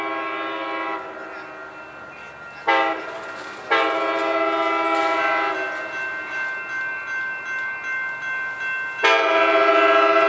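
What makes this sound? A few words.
train horn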